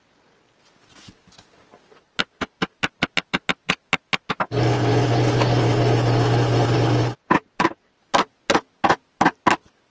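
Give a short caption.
Drill press running and boring holes into a plywood piece through a glued-on paper template, in two long steady spells with a low motor hum under the cutting noise. Before, between and after them come runs of short sharp clicks and knocks.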